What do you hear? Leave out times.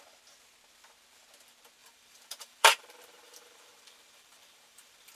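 Light handling noise from fitting motorcycle fork legs and clip-on handlebars into the yokes: faint scattered small clicks and taps.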